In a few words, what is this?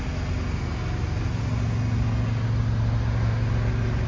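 truck engine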